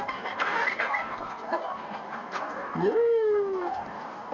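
Chickens clucking, with one drawn-out call about three seconds in that rises quickly and then slowly falls in pitch.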